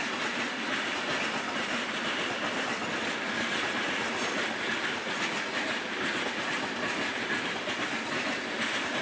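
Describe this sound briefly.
Freight train of bogie flat wagons rolling steadily past: a continuous wheel-on-rail rumble with rapid clickety-clack over the rail joints.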